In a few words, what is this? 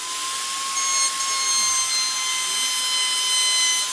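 router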